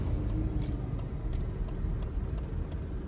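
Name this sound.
turn signal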